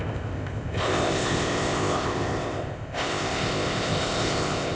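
Hot air balloon propane burner firing: a steady hissing rush that switches on sharply about a second in, cuts off for a moment near the three-second mark, and comes straight back on.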